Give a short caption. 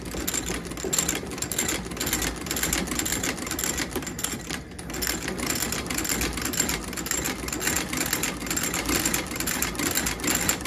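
Outsole stitching machine running, rapidly clattering as it lockstitches a new leather sole to the boot's welt.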